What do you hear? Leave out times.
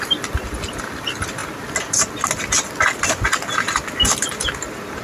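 Budgies pecking at chopped green leaves on newspaper: faint, irregular small clicks and crackles, in a few clusters.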